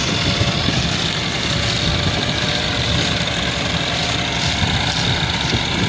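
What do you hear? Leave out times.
Massey Ferguson 385 tractor's four-cylinder diesel engine running steadily under load as it hauls a fully loaded sugarcane trolley.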